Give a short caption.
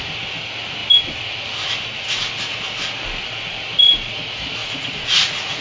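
Steady hiss of a 3D printer's hotend cooling fan, with a few short papery scrapes as a sheet of cardstock is slid under the nozzle to check the nozzle-to-bed gap during bed leveling.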